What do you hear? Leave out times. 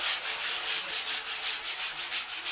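Hand sanding a flat white board.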